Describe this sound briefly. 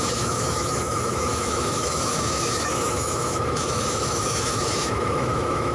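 Steel scissor blades ground against spinning flat disc grinding wheels: a steady grinding hiss with a constant whine from the running wheels, the hiss easing off briefly a few times as a blade is lifted away.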